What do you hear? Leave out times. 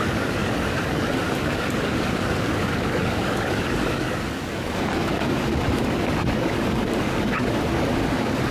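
Steady patter of rain and running water trickling over leaf litter, shifting in tone a few times.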